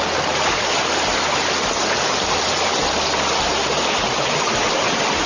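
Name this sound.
stream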